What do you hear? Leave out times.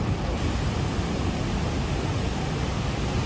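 Roar of Niagara Falls' water pouring down: a steady, loud rushing noise with a heavy low rumble.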